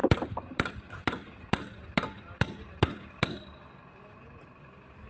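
Hammer blows on metal, about two a second, each with a short ring, stopping about three and a half seconds in.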